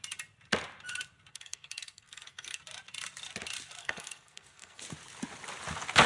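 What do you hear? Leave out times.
A tree being cut and felled.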